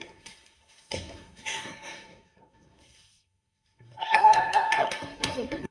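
A person's loud, high held wail that slides down in pitch at the end, about four seconds in, preceded by scuffling and rustling noises.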